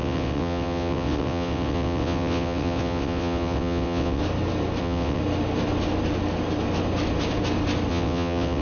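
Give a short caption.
Steady mechanical hum with a low drone. Over it, a few runs of faint scratchy strokes come and go: a brush working oil paint onto canvas.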